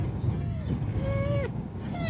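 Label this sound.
dog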